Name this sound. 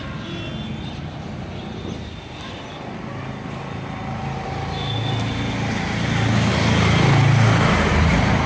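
vehicle engine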